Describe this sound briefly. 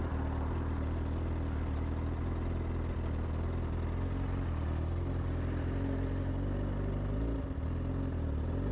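Suzuki GSX-R1000 inline-four motorcycle engine running steadily.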